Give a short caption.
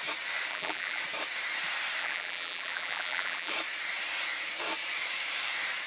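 Desiderio Plus steam cleaner jetting steam through a triangular nylon brush head, a steady hiss, with faint irregular scrubbing of the brush on a stainless steel grill surface as it breaks up baked-on grease and carbon.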